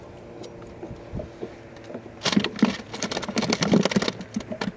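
A hooked bluegill splashing at the water's surface as it is reeled up and swung out of the water. It comes as a dense burst of rapid splashes and slaps starting about halfway through and lasting about two seconds.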